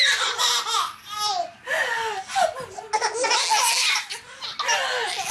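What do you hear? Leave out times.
Several babies laughing together, high-pitched and overlapping, in repeated bouts with short breaks between.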